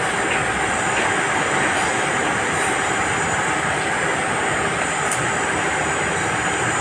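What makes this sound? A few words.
ambient noise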